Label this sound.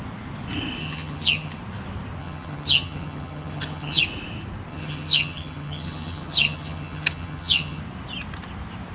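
bird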